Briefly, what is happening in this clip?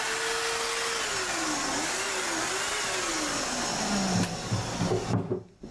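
A handheld Wagner electric paint sprayer spraying Plasti Dip. It runs with a steady rushing hiss and a motor whine that repeatedly dips and wavers in pitch.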